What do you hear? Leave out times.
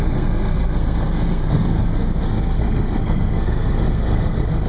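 Helicopter engine and rotor running at steady cruise: a constant low drone, heard from inside the cabin.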